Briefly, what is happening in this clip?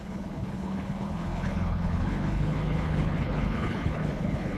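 A 1985 Pontiac Fiero 2M4's 2.5-litre four-cylinder engine running.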